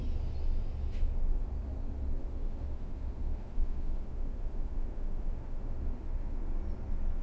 Cressingham Rd, Reading, UK - The Retreat Cabin
A ten minute meditation in the retreat cabin at the bottom of the garden of Reading Buddhist Priory (Spaced pair of Sennheiser 8020s + SD MixPre6)
30 January 2018, 12:50